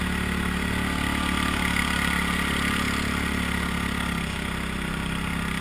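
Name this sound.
engine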